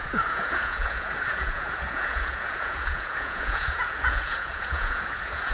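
Several people wading and jogging through shin-deep muddy floodwater, feet splashing and sloshing irregularly, over a steady high-pitched animal chorus.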